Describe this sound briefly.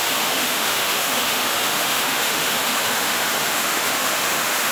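Waterfall pouring over rock ledges into whitewater: a steady, even rush of water.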